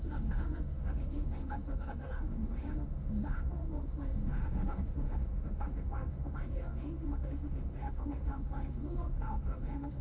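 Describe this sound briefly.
Steady low rumble of a car's engine and tyres on a wet road, heard from inside the cabin, with talk from the car radio running over it.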